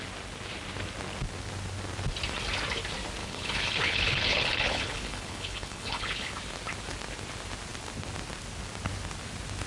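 Crackling hiss of an old 1930s optical film soundtrack, sprinkled with small clicks, with a louder rush of noise about three and a half to four and a half seconds in.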